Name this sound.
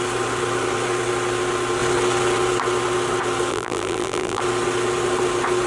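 knife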